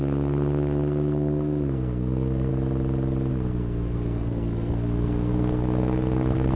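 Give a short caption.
Ford F-150 3.5L twin-turbo EcoBoost V6 through an MBRP XP Series 4-inch cat-back exhaust with a straight-through bullet muffler, accelerating hard. The exhaust note climbs through each gear and drops at every upshift. It is heard first from inside the cab.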